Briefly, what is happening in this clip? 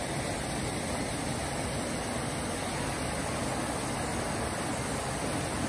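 Rushing mountain river tumbling over rocks and a small waterfall: a steady, loud rush of white water.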